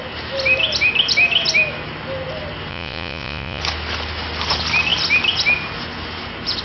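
Birds calling in the open air: two quick runs of short, repeated high chirps, with a few lower notes in the first run, over a steady background hiss and a few faint clicks.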